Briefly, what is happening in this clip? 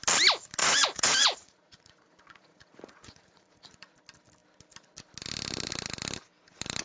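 Main bearing cap bolts of a Toyota 2UZ-FE V8 block being backed out with a ratchet.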